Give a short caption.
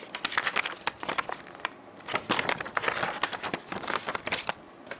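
Paper and cardboard packaging rustling and crinkling in irregular bursts as hands unfold and leaf through printed paper inserts.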